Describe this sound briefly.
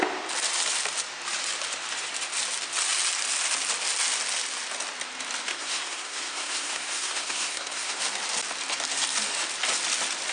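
Clear plastic bag crinkling and rustling in irregular bursts, with polystyrene foam packaging rubbing and a few light knocks, as an espresso machine is unwrapped.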